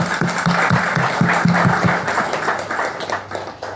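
A small audience clapping. It begins with a few loud, sharp claps, then spreads into a patter of applause that fades out near the end.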